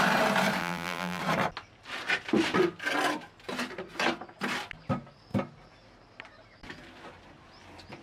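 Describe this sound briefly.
Hand masonry work: a trowel scraping and tapping on cement mortar and stone slabs, a string of scrapes and knocks.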